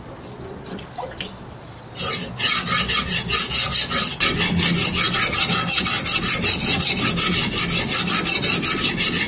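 Knife blade ground back and forth on a wet, coarse diamond sharpening plate in rapid, even scraping strokes, starting about two seconds in and stopping at the very end. This is the first coarse grinding to bring out a new edge. Faint water drips come before it.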